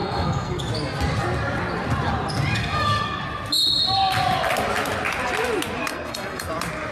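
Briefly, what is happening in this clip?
Spectators chattering in a gymnasium.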